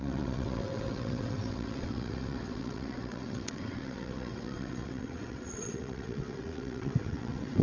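A vehicle driving along a road: steady low engine and road noise. A sudden, much louder sound cuts in right at the end.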